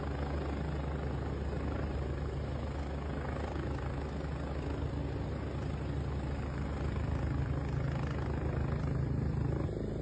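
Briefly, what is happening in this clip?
Helicopter hovering close by, its rotor beating steadily over continuous engine and rotor-wash noise.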